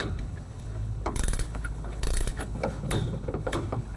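Ratchet head of a torque wrench clicking in two short runs of rapid clicks a little under a second apart, with a few single clicks around them, as the brake caliper pin bolts are tightened to 24 foot-pounds.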